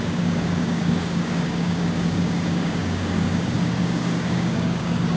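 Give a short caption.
A steady low mechanical drone at an even level, with faint short tones coming and going above it.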